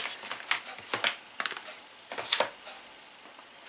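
Plastic shower-gel bottles being handled and set down on a counter among other bottles: a few light clicks and knocks, spread over the first three seconds.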